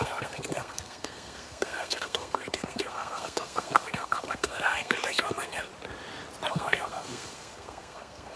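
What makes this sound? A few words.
whisper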